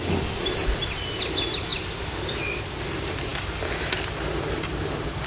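Rural outdoor ambience with steady background noise. A small bird chirps several short high notes in the first couple of seconds, and a few faint clicks come later.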